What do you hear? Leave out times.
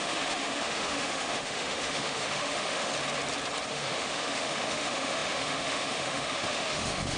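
Claas Mega 202 combine harvester working close by: its diesel engine and threshing machinery run steadily while the header cuts standing wheat.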